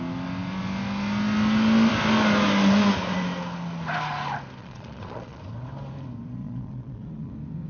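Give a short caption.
Rally cars passing one after another at full throttle, the engines revving up and dropping back through gear changes and lifts, with tyre squeal and gravel spraying.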